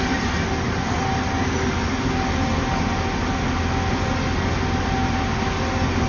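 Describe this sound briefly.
DMG MORI NLX 2000 CNC turning center running a program with its spindle turning: a steady mechanical running noise with a constant whine and a low hum.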